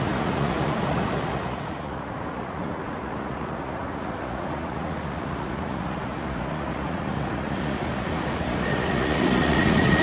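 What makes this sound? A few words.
train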